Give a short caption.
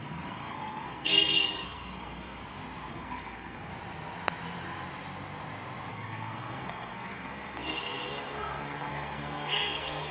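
Small birds chirping over a steady low background hum.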